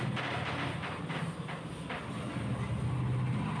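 Cloth duster rubbing across a whiteboard: a quick run of short wiping strokes in the first two seconds, then steadier rubbing, over a steady low hum.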